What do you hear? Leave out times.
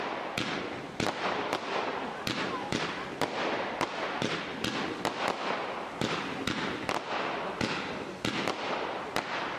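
Aerial fireworks going off in a rapid, continuous barrage.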